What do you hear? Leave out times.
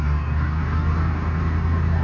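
Triumph Stag's 3.0-litre V8, freshly overhauled, idling steadily.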